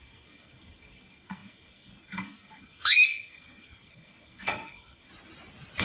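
Crested canary giving one short rising chirp call a little past the middle, with a few faint clicks and a burst of rustling and wing flutter near the end as it moves about the cage.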